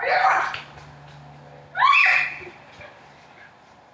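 Two short, high-pitched shrieks from young girls, about a second and a half apart, the second louder.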